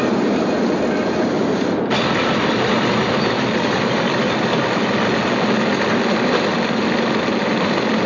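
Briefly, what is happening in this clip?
Opicina tramway's cable-hauled incline: a steady rumble and hum of the steel haulage cable running over its track rollers and the tram rolling on the rails.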